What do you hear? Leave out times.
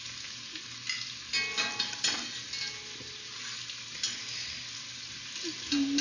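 Pork belly frying in its own rendered fat in a stovetop pot, a steady sizzle.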